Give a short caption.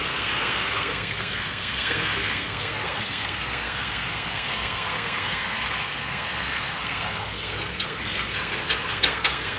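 Handheld shower spray running steadily onto a wet dog's coat in a bathtub, rinsing out the shampoo.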